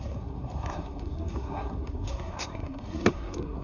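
Steady low rumble of wind and handling noise on a handheld microphone as it is carried, with a few faint clicks and one sharp knock about three seconds in.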